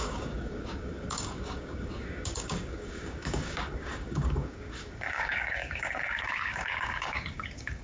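A few light clicks from a computer mouse and laptop keys. About five seconds in comes a steady pour of tea from a metal pot's spout into a metal cup, lasting about two and a half seconds. The pour is the loudest sound.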